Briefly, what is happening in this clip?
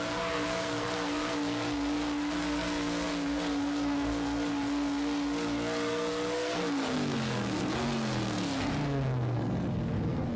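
Small-block V8 of an early-1970s Ford pickup at full throttle, dragging a weight-transfer pulling sled.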